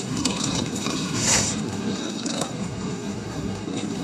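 Sweet orange drink poured in a thin stream from a steel pot into drinking glasses over watermelon cubes, trickling and splashing as the glasses fill.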